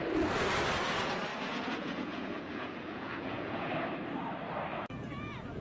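F/A-18 Super Hornet's twin turbofan jet engines on a near-sonic high-speed pass. A sudden, very loud blast of jet noise hits at the start with a falling pitch, then settles into a long, steady roar that cuts off about four and a half seconds in.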